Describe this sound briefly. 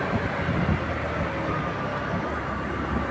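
Bajaj Platino 110 single-cylinder motorcycle engine running on the move, with wind buffeting the microphone.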